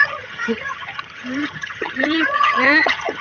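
Shallow seawater splashing around a toddler's kicking legs, with adults and a small child talking and calling over it.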